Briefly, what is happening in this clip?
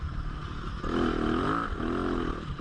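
Yamaha dirt bike engine under way on a trail, revving up and dropping back over and over as the rider works the throttle and gears.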